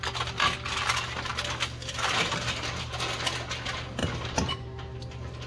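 A metal spoon clinks and scrapes in a glass bowl of oily marinade, then dabs it onto a raw red snapper lying on crinkly aluminium foil. The loudest sound is a sharp clink about half a second in, with a few lighter clinks near the end.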